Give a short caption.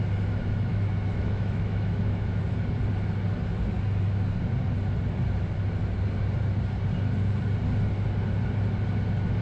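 BART 1972 Rohr B2 rapid-transit car running at steady speed between stations, with its Adtranz 1507C traction motors and steel wheels on rail. It gives a loud, even low rumble with a faint high whine that holds its pitch.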